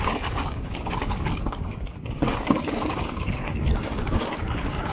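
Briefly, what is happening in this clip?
Mountain bike clattering down a loose, rocky singletrack: tyres crunching and knocking over stones and the bike rattling with each hit, with wind buffeting the microphone.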